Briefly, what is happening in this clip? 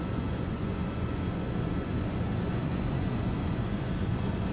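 Helicopter in flight heard from inside the cabin: the engine and rotor run at a steady, loud level, with a faint steady high whine above the low rumble.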